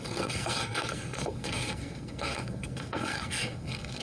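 Small scissors cutting paper: several faint, short snips at uneven intervals as the blades close slowly along a cutting line.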